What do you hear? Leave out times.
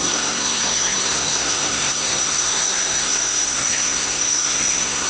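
Steam locomotive close alongside with a loud, steady hiss of escaping steam.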